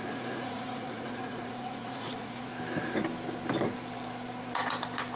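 Small metal hardware, a bolt and bracket, being handled and fitted onto a wooden board: soft handling noise, then about a second before the end a quick run of sharp metallic clicks and clinks, over a steady low hum.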